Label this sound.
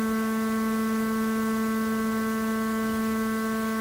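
pipe organ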